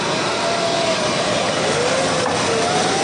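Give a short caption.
Forklift working a hydraulic carton clamp: its motors whine in tones that rise and fall as it lifts and drives.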